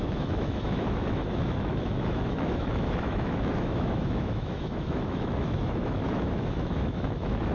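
Loud, steady wind buffeting the microphone of a camera carried on a motorcycle at highway speed, an unbroken rush of noise with the road noise of the ride beneath it.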